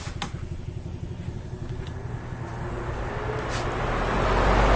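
Spray booth exhaust fan switched on and spinning up: a rushing air noise that builds steadily from about three seconds in and stays loud. A few light clicks come earlier.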